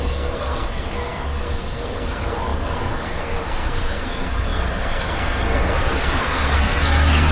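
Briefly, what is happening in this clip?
Outdoor ambience: small birds chirping now and then over a steady low rumble.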